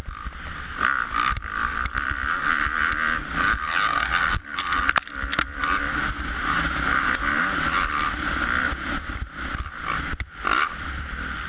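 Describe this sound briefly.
Kawasaki KX250F four-stroke single-cylinder dirt bike engine running hard at racing speed, heard from the rider's helmet. The engine note dips briefly a few times.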